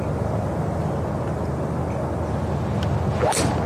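Golf tee shot with a driver: a quick swish of the club and the sharp crack of the clubhead striking the ball off the tee, once, near the end, over a low steady outdoor background.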